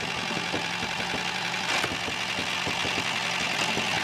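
Small motor of a DIY mini model tractor running steadily, with a rapid rattle of small clicks.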